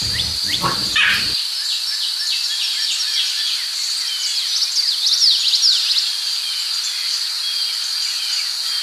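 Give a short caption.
Wildlife ambience: a steady high-pitched insect drone, with bird chirps and a few short falling animal calls.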